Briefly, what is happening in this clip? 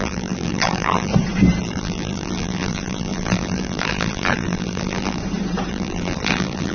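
Kitchen knife slicing a cucumber on a plastic cutting board.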